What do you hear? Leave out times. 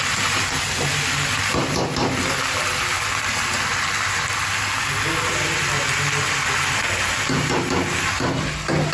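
Sliced onions sizzling in hot oil in a kadhai as they are stirred, with a steady frying hiss and scattered light clicks.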